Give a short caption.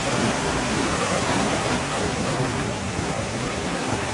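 Iguazu Falls.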